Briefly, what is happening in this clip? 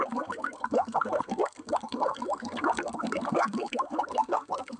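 Water bubbling.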